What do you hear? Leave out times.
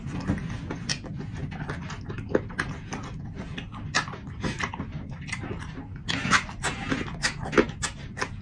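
Close-up chewing and lip-smacking, with many short wet mouth clicks, as a man eats slices of braised meat.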